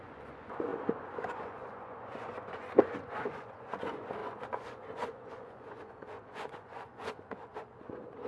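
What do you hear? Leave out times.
Stiff black roofing felt being handled and trimmed with a utility knife.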